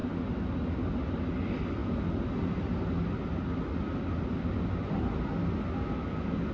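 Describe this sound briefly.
Running sound of a JR West 223 series electric train, heard in the driver's cab of the lead motor car fitted with Toshiba IGBT VVVF traction equipment: steady wheel, rail and motor noise with a few even hums.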